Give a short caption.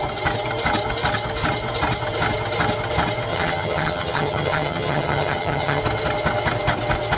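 Singer electric sewing machine running steadily, its needle stitching along the edge of a crest patch through jersey fabric with a rapid, even knocking over a constant motor hum.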